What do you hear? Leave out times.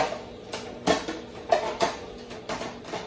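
Gloved hands patting and pressing raw ground-beef meatloaf into shape in a disposable aluminium foil pan.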